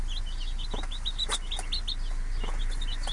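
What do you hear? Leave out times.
Newly hatched chicks peeping in rapid runs of short, high cheeps, with a broody hen clucking softly among them.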